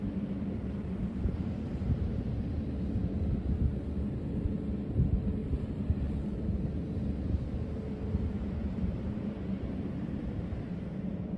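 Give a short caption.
Kubota KX080-3S excavator's diesel engine running steadily under hydraulic load while the upper house slews round on its tracks. A steady engine drone.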